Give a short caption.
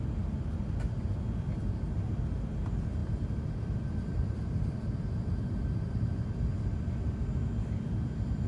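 Steady low roar inside the cabin of an Airbus A380-800 climbing after takeoff: engine and airflow noise, even throughout, with a few faint steady high-pitched tones above it.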